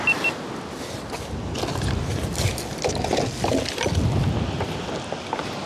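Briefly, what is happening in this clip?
Steady wash of surf on a pebble beach.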